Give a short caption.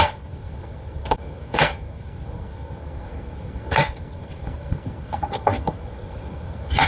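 Kitchen knife chopping on a cutting board: about twenty single, unhurried knocks at an uneven pace.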